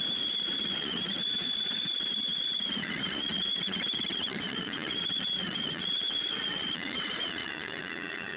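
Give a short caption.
Keikyu New 1000 series train running at speed, heard from the front of the train.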